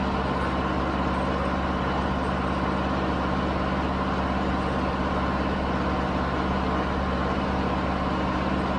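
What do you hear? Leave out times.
Zetor 7011 tractor's four-cylinder diesel engine running at steady revs while the tractor drives along, heard from the driver's seat just behind the bonnet.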